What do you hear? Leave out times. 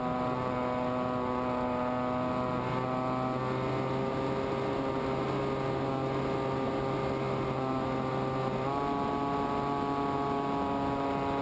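Electric motor and pusher propeller of a Zephyr II FPV flying wing, heard from on board in flight: a steady droning whine whose pitch steps up and down several times as the throttle changes.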